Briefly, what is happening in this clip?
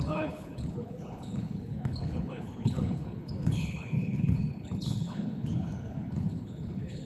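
Indoor basketball game in a large, echoing gym: a ball bouncing repeatedly on the hardwood court and sneakers giving short high squeaks, with players' voices calling out now and then.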